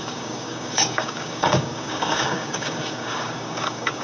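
Paper craft pads handled on a table: a few light clicks and taps, about half a second in and again just under one and a half seconds in, with faint rustling as the sheets are flipped.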